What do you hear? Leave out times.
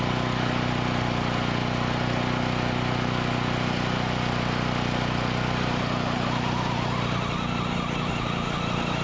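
Walk-behind lawnmower's small gas engine running steadily while mowing.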